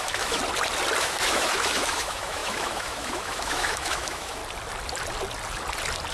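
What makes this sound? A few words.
waves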